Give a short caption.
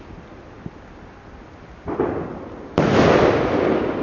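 Funke Saturn ball-head firework rocket launched from a rocket stand. The lit fuse hisses.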